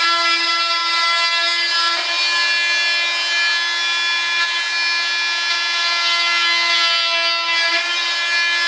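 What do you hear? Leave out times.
Oscillating vibrating saw running with a steady, high-pitched buzz, its rasp swelling now and then as the blade cuts into a fiberglass part.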